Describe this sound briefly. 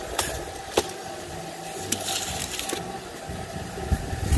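Hand trowel working cement mortar: a few sharp taps and some scraping as the mix is loaded and pressed onto the wall.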